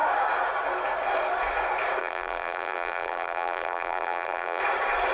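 Theatre audience laughing and applauding after a punchline, loudest at the start and easing off slightly after about a second.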